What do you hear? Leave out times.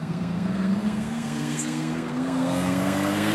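Cars being driven hard, the engine note climbing under acceleration and dropping suddenly at gear changes, several times over. Tyres squeal at times on the Toyota Supra and Nissan S13 as they lap the circuit.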